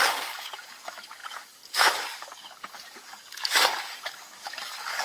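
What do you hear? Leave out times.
Muddy water being bailed out of a shallow pool with a bucket.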